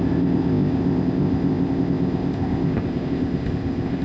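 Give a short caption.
Small hydraulic excavator's diesel engine running steadily under working load, heard from inside the operator's cab.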